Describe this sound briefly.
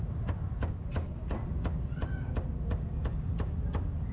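A cleaver chopping crispy pork belly on a round wooden chopping board.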